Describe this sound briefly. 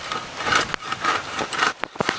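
Hilsa fish being cut on a boti blade: scattered short knocks and crunching clicks as the blade goes through flesh and bone and the pieces are set down on a banana leaf.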